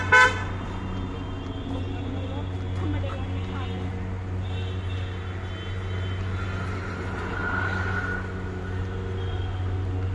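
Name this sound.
car horn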